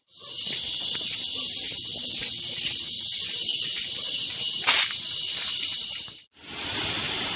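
Dense chorus of field crickets calling: a steady shrill trill with a faster pulsing trill above it. The sound drops out briefly near the start and again near the end, and there is a single sharp click about four and a half seconds in.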